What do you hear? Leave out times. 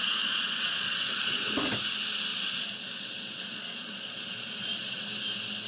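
Surgical implant motor and handpiece driving a dental implant into the jaw.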